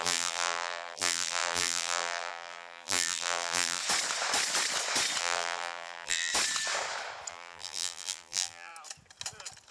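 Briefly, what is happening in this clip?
Rifle fired in rapid strings of shots with short pauses between them, each string trailing off, mixed with the clang and ring of bullets striking steel targets.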